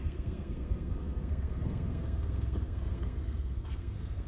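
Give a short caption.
A motor vehicle running with a steady low engine rumble amid road noise, with a few brief clicks over it.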